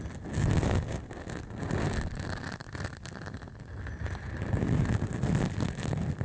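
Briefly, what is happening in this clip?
Short beard stubble rubbed directly against a handheld Tascam recorder's microphone, giving a rough scratching rasp with low rumbling from the contact.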